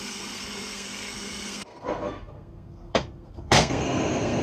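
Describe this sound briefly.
A few light clicks.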